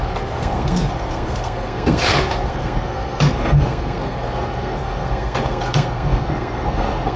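Hands pressing and shifting a scrunched cotton T-shirt on a tabletop: a few short, soft knocks and fabric rustles, the longest about two seconds in, over a steady low room hum.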